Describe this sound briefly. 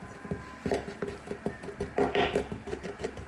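Hands working kinetic sand on a wooden tabletop.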